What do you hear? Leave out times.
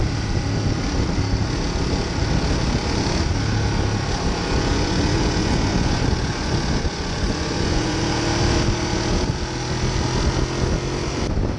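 Ducati Monster 821's L-twin engine running at road speed, its pitch rising and falling several times with throttle and gear changes. Steady wind rushes over the microphone throughout.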